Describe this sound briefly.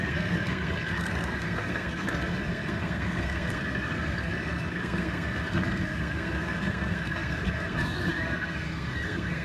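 A 3D printer's stepper motors whining as the print head moves while printing.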